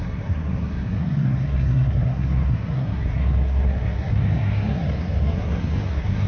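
Steady low rumble of vehicle noise, held low tones with a light hiss above.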